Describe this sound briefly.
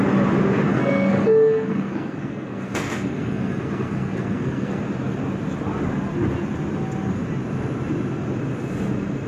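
Inside an R142 subway car on the 2 line: the steady noise and low hum of the train.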